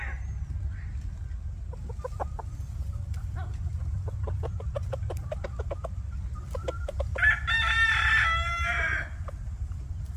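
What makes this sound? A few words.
rooster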